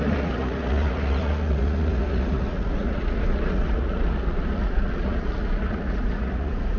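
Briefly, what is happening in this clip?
Road traffic: engines of passing vehicles running with a steady low rumble, swelling louder as vehicles draw close.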